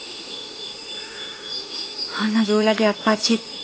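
Crickets chirring steadily in the background, a thin high-pitched pulsing trill that runs unbroken under the scene.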